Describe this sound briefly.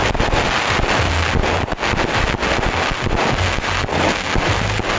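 Aerial fireworks bursting overhead: a dense, continuous run of rapid pops and crackles from glittering crackle stars.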